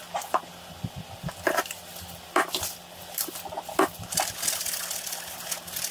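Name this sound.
bandsaw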